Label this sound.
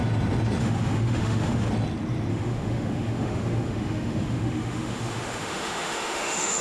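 boat engine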